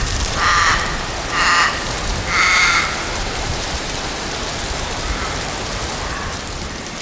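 A bird calling three times, short calls about a second apart, with fainter calls a few seconds later, over a steady low hiss of forest ambience.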